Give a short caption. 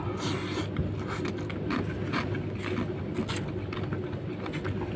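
Close-up eating sounds: chewing and biting, with a plastic spoon scraping and clicking against rice and the paper food wrapper in irregular strokes. A steady low hum runs underneath.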